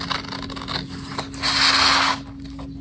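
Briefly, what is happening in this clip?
Scissors cutting through a folded, double-layered sheet of printer paper, trimming off a strip in a series of separate slicing strokes with short pauses between them.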